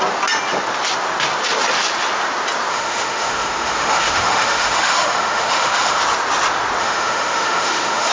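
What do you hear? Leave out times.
A pizza peel scraping and rubbing on a cornmeal-dusted ceramic pizza stone inside a Kamado Joe ceramic grill as a pizza is slid onto it, with scattered sharp clicks and knocks of the peel and grill parts.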